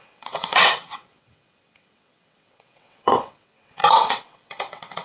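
A few short bursts of knocking and scraping from a bowl and kitchen things being handled on the counter. The loudest come about half a second in and about four seconds in, with lighter clicks after.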